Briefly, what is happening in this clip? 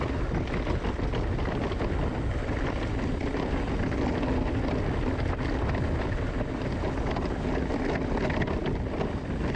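Mountain bike riding over a rough trail: a steady rush of wind on the action camera's microphone, with tyres rumbling and the bike rattling in quick, irregular knocks.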